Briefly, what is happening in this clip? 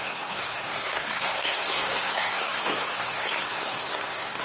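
Batter-coated chicken pieces deep-frying in hot oil in a kadai.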